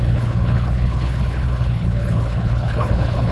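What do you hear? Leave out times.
Bulldozer's diesel engine running steadily as the machine pushes earth, with brief faint squeals now and then.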